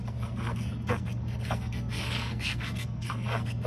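The fine tip of a glue applicator bottle scratching along the paper edge of an envelope as a bead of glue is laid down, in several short strokes over a steady low hum.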